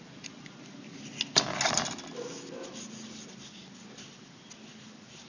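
Craft knife blade cutting and scraping a champagne cork: short scratches and light clicks, loudest in a brief rasp about one and a half seconds in.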